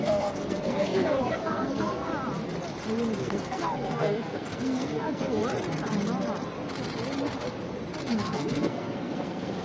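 Indistinct chatter of several overlapping voices, with no clear words.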